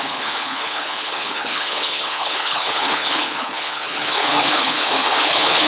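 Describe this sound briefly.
Small home-built quadcopter's four electric motors and propellers spinning, a steady whirring with a thin high whine.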